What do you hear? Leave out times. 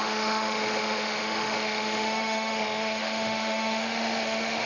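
Electric blender motor running steadily, grinding browned onions with hot water into a paste.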